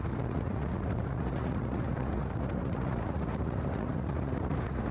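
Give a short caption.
Wind buffeting a microphone held out of a moving train, over the steady low rumble of the passenger coaches running along the track.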